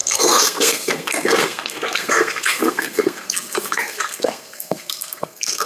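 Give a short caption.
Close-miked eating.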